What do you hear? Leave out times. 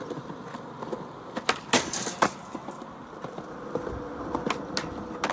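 Skateboard wheels rolling over a concrete skatepark surface, broken by repeated sharp clacks of the board being popped and landing.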